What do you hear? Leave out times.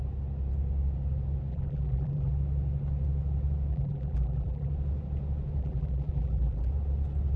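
Lorry engine and road noise droning low and steady inside the cab at motorway speed.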